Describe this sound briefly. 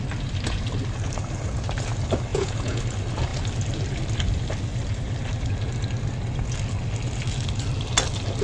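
Hot oil sizzling in a pot as food deep-fries.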